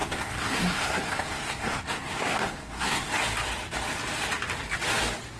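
Plastic packaging wrap crinkling and rustling as it is handled and pulled off, with irregular louder crackles.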